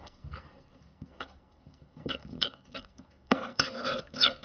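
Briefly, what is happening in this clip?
A metal spoon clinking and scraping in a small pan while a honey, soy and ginger glaze is mixed.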